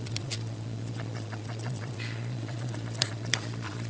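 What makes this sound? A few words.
hum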